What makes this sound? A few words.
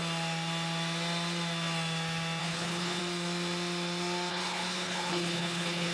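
chainsaw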